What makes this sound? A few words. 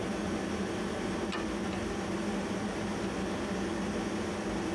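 angle grinder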